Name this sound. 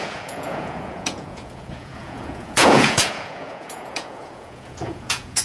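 rifle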